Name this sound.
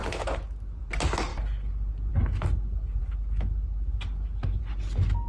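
paper bag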